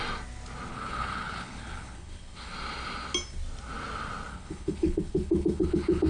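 Soft breathing close to the microphone, with a single light clink about halfway and a quick run of soft taps near the end.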